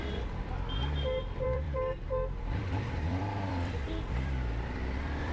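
Kawasaki Ninja ZX-10R inline-four engine running and revving up and down in traffic. About a second in, a vehicle horn gives four quick toots, and more short horn toots follow.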